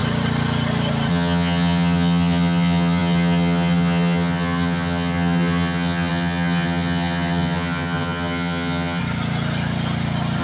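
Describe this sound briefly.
H12 mini excavator's small engine running steadily as the machine digs with its arm.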